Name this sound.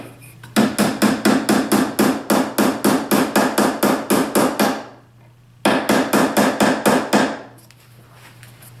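hammer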